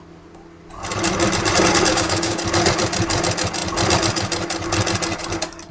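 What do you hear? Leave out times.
Electric motor-driven sewing machine stitching fabric strips.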